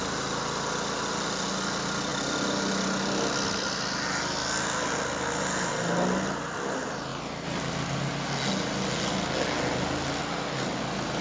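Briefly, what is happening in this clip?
Red Roo stump grinder's petrol engine running steadily under load while its cutting wheel grinds into a date palm stump and throws out chips.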